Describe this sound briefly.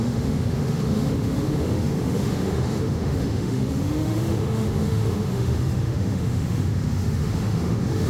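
Several demolition derby cars' engines running and revving at once, a loud continuous drone whose pitch keeps rising and falling.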